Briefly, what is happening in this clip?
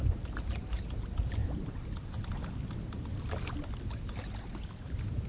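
Wind rumbling on an action camera's microphone on a kayak at sea, with light irregular water splashes and lapping against the hull.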